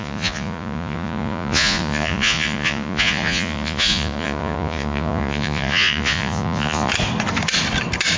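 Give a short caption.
Die-cast metal toy cars being handled: small clicks, scrapes and clinks of the metal bodies and their opening doors, with a few louder bursts of clatter.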